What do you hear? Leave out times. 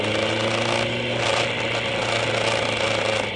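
Motorcycle engine running at speed with heavy wind rush, its note shifting up and down.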